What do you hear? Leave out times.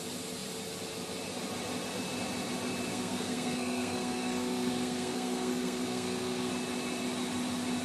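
Paper-roll slitter-rewinder running steadily.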